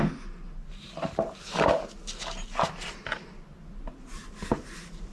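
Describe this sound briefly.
Hand tools on a Yamaha PW80 dirt bike's engine during teardown: scattered metal clicks and knocks of bolts, sockets and parts being handled.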